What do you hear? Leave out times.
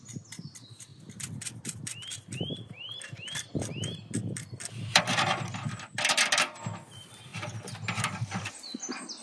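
An angle grinder with a cutting disc cuts through a washing machine's perforated stainless-steel drum.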